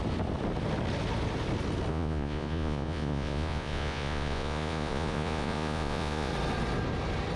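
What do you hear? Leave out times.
Go-kart engine running at racing speed, heard from on board the kart, a steady dense drone whose pitch rises and falls gently as the driver accelerates and lifts through corners.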